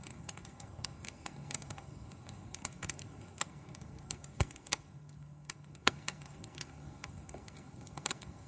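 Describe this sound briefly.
A small twig fire crackling and popping in a steel fire ring, with irregular sharp snaps: the twigs are damp and the fire is smoking.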